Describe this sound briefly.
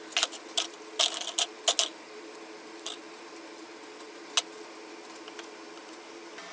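Clicks and knocks of metal parts being handled and fitted on a homemade steel gas-can stove, over a faint steady hum.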